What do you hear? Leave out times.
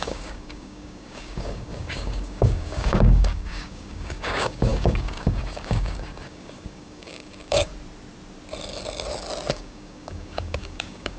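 Hands unboxing a new iPhone in its cardboard retail box on a wooden table.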